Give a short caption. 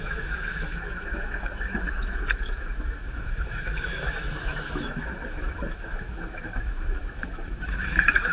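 Underwater recording of scuba divers' open-circuit regulators.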